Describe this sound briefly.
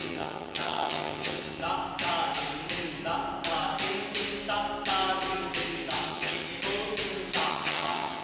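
Kathak tatkar footwork.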